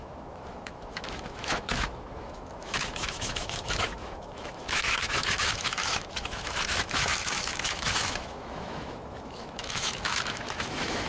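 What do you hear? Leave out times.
Irregular bursts of rustling and scraping from things being handled, with a few sharp clicks.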